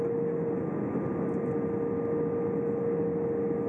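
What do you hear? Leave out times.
Steady cabin noise inside an Airbus A320 on approach: engine and airflow noise over the wing, with a steady hum.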